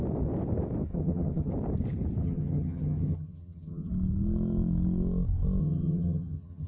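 Wind buffeting the microphone on a small outrigger boat running over choppy sea, a dense low rumble. About three seconds in it gives way for some four seconds to a muffled, wavering pitched sound, then the wind noise comes back.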